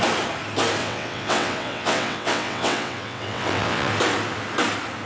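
Hammering on a tractor assembly line: about nine sharp knocks at uneven intervals, with a pause of over a second midway, over the steady low hum of the factory hall.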